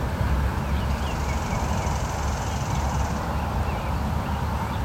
Soundscapes > Nature
just a little nature
Just took a moment to sit down and record some nature sounds. recorded with my iphone
ambiance, ambience, ambient, bird, birds, birdsong, field-recording, forest, grass, nature, spring, wind